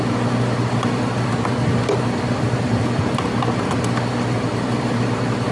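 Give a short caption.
Steady low machine hum, with scattered light clicks and taps as plastic clips and screws are fitted to a car's fender duct in the wheel well.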